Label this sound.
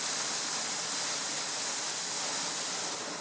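balloon burner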